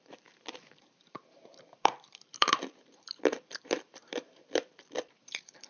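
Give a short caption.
Close-miked eating sounds from spoonfuls of frozen chocolate ice cream.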